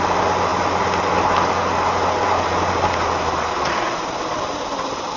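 Road and engine noise inside a moving car, picked up by a dashcam: a steady rush with a low engine hum that drops away about three and a half seconds in, and the noise easing off gradually after that.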